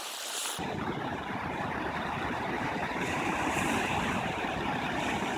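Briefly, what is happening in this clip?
Ocean surf breaking on a beach.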